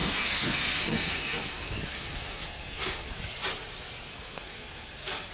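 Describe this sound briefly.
German Class 65 steam tank locomotive 65 018 running past close by.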